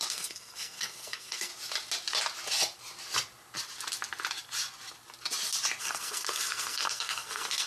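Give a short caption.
A small Easy-Bake chocolate dip mix packet crinkling and rustling as it is handled, opened and emptied.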